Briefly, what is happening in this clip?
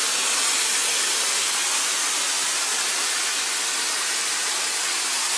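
Rushing water of a rocky mountain stream below Thudugala Ella waterfall, cascading over boulders as a steady, even hiss.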